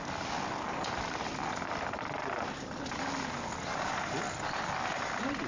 An array of banners mounted on long bamboo canes turn in the breeze.